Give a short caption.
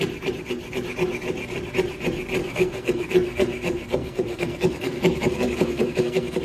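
Small pumpkin-carving saw sawing back and forth through a pumpkin's rind around the stem, cutting out the lid.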